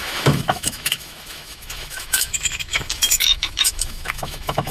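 Light metallic clinks, ticks and knocks of tools and brake parts being handled: the caliper piston rewind tool coming off the rear brake caliper, with a knock about half a second in and a quick run of clinks later on.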